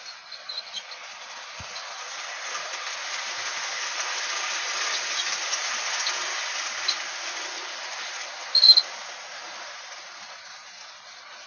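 Model train running on a layout's track: a steady rolling whir with scattered clicks from the wheels and rail joints, swelling toward the middle as the train passes close. A short, loud, high-pitched squeal cuts in about eight and a half seconds in.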